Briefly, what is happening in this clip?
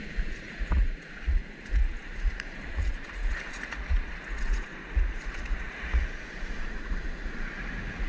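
Surf washing onto the beach as a steady hiss.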